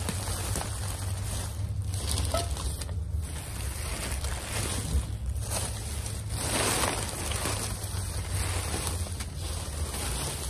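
Wind rumbling on the microphone, a steady low rumble with a few gusts swelling, and two sharp clicks near the start.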